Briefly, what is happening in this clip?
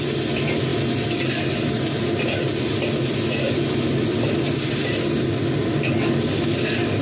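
Cut long beans and tomato sizzling in a hot wok while a metal spatula stirs them.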